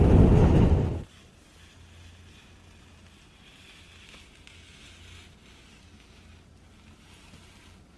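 Loud running noise inside a diesel express train, the Super Matsukaze, moving at speed. It cuts off suddenly about a second in, leaving a quiet, steady low hum of room tone.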